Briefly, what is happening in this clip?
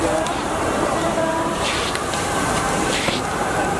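Many voices talking and calling out in a street crowd, over a burning pile of wooden pallets crackling.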